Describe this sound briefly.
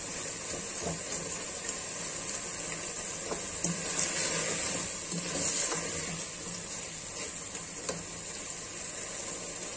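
Chicken pieces, onion and green pepper sizzling steadily in a metal pan as they are stirred with a plastic spatula, which scrapes and knocks against the pan now and then.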